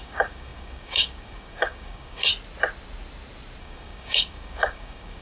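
Computer mouse button clicking: four press-and-release pairs, each a higher click followed a fraction of a second later by a lower one, as items are dragged on screen.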